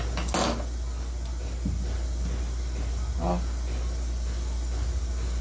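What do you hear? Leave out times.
Kitchen handling sounds.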